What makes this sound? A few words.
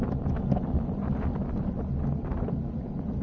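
wind noise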